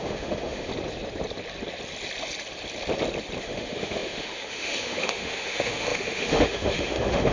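Strong wind rumbling on the microphone over choppy water slapping and splashing against a sailing kayak's hull, with a few louder splashes near the end.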